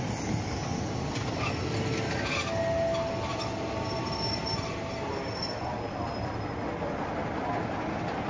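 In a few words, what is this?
train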